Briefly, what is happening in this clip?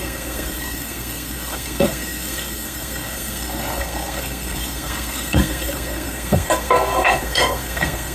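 Dishes and cookware clinking and knocking together in a kitchen sink as they are washed by hand, over a steady hiss.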